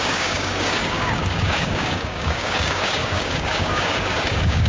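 Wind buffeting an outdoor microphone: a loud, steady rush with an uneven low rumble that swells near the end.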